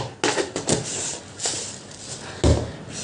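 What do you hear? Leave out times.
Scattered sharp clicks and knocks of plastic kitchenware being handled: a measuring spoon and sugar tub against a plastic blender jar.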